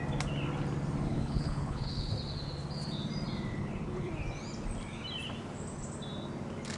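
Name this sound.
birds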